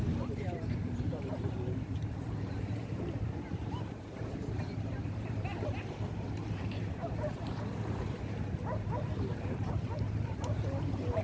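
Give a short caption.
Outdoor lakeshore ambience: a steady low hum runs throughout under wind on the microphone, with faint voices of people on the beach.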